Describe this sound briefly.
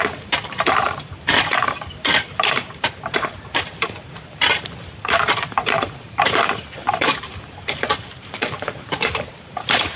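Hand hoe chopping and scraping into soil while weeding between young corn plants.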